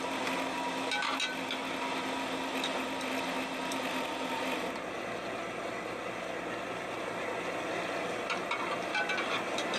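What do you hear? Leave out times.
A fishing boat's engine drones steadily during a salmon seine set.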